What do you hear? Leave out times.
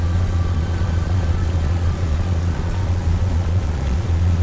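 Boat engine running steadily as the boat travels on the river, a constant low drone with a rushing noise over it.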